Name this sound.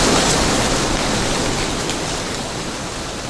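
wind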